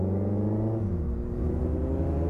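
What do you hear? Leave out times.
Motorcycle engine accelerating hard, rising in pitch.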